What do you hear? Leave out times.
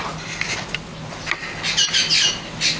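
A flock of red-billed queleas at a seed feeder chattering.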